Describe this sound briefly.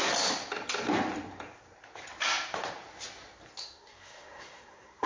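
Irregular knocks, rattles and scrapes of hands and a tool working behind a wall-mounted split air conditioner's indoor unit, fitting its flared copper pipe connections against the plastic casing.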